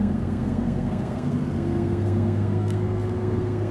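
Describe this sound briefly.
Hino Blue Ribbon city bus under way, heard from inside the passenger cabin: a steady diesel engine drone with road noise.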